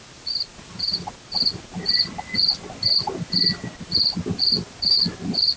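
An insect chirping faintly and evenly, about two short high chirps a second.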